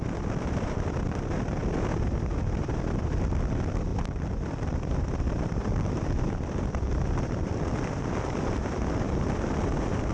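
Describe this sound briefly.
Wind rushing over the microphone of a camera on a Honda Transalp motorcycle riding at road speed, with the engine and tyre noise blended underneath.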